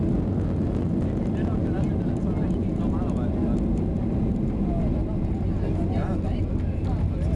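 Inside the cabin of a Boeing 737 rolling out on the runway after touchdown: a loud, steady rumble of the engines and landing gear as the airliner decelerates with its spoilers up. Indistinct voices come in under it from about one and a half seconds in.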